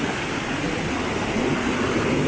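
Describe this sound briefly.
Steady rushing and splashing of a small mountain waterfall and stream cascading over granite boulders.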